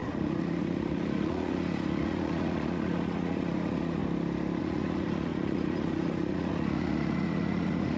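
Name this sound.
motorcycle engine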